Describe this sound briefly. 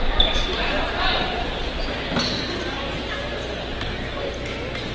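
Basketball dribbled repeatedly on a hardwood court, the bounces echoing in a large gym over a steady murmur of crowd and player voices, with a few short high squeaks of sneakers on the floor.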